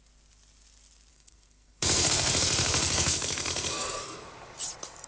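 Sudden loud burst of rapid automatic gunfire about two seconds in, lasting about a second and a half before trailing off.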